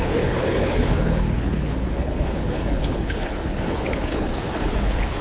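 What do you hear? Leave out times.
Wind rushing over the microphone of a moving bicycle, a steady deep rumble, with town car traffic around it.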